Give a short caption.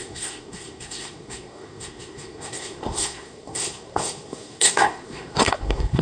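Hands pressing, patting and sliding raw chicken cutlets on a plastic cutting board.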